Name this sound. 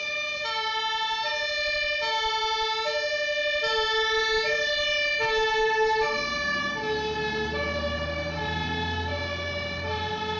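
fire truck siren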